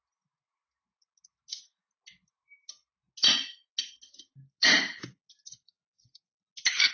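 Metal spoon and tongs clinking and scraping on a ceramic plate while boiled chicken is pulled apart. After about a second of quiet, irregular short clinks and scrapes, two louder ones near the middle.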